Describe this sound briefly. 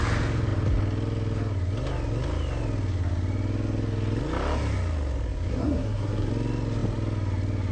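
Large adventure motorcycle engine running while riding, the revs rising and falling.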